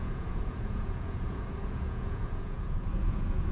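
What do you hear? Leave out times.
Steady low rumble of the ferry's engines and hull vibration heard inside the ship.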